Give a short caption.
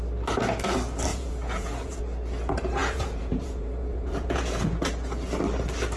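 Cardboard packaging being handled: box flaps folded open and a small cardboard accessory box slid out of a foam insert, with irregular scrapes, rustles and light knocks.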